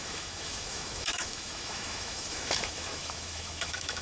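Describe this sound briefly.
Handling noise from a fishing pole and line.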